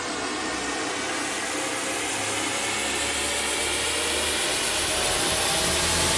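Supercharged inline-four of a 2023 Kawasaki Ninja H2 running through a Vandemon full titanium exhaust with the baffle removed. Its pitch and loudness climb slowly and steadily as the revs rise.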